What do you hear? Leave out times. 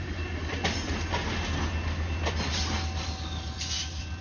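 Metrolink push-pull commuter train passing a grade crossing, cab car leading and the diesel locomotive pushing at the rear.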